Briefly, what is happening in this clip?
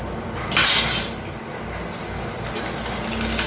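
Sago and beetroot vadagam frying in hot oil in a small iron kadai, bubbling and crackling.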